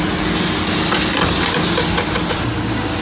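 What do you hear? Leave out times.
Steady low rumble of vehicle engines and traffic at a gas station, broken by several sharp clicks and knocks from handling a fuel pump nozzle and a plastic gas can.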